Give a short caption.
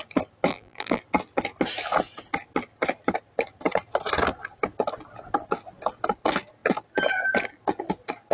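Rock pigeons pecking at peanuts and seeds on a tabletop close to the microphone.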